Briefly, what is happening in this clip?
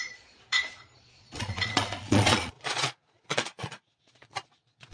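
Dishes being washed by hand at a kitchen sink: cups, bowls and a metal pot clink and knock against each other in scattered, irregular strikes.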